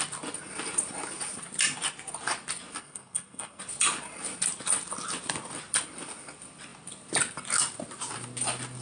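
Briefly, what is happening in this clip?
Pickles being bitten and chewed, a steady scatter of small crunching clicks.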